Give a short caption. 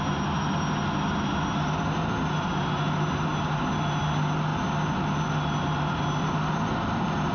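Turbine engine of an unlimited racing hydroplane at speed, heard onboard. A steady high whine and a low drone sit over a loud, continuous rush of noise.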